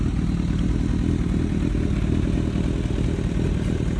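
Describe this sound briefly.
Motorcycle engine idling steadily, now running on a new spark plug that replaced a fouled one.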